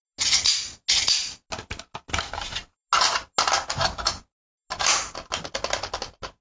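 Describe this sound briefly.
Hard plastic clicks, snaps and short rattles of a Cybergun Smith & Wesson M&P9c spring BB pistol and its magazine being handled, the magazine pushed into the grip. The clicks come irregularly.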